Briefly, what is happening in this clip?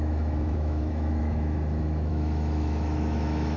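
Zero-turn lawn mower's engine running at a steady speed while mowing, an even drone that holds one pitch throughout.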